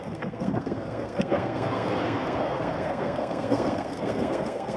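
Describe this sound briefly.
Mountain bike riding down a dirt forest trail: tyres rolling over leaf litter, stones and roots.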